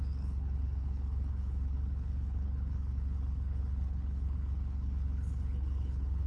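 Suzuki Celerio's engine idling steadily, heard from inside the cabin as a constant low rumble.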